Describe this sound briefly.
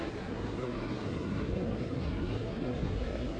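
Ocean surf breaking and washing up a sandy beach, a steady rush of noise, with wind buffeting the microphone.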